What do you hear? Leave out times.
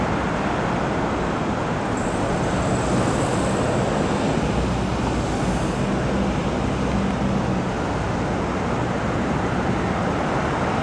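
Steady city road-traffic noise.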